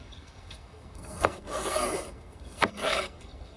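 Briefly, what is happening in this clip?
Large chef's knife chopping tomatoes on a wooden cutting board.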